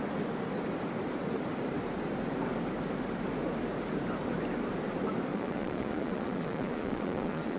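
Shallow river water running steadily over rocks and stones, a constant rushing with no change.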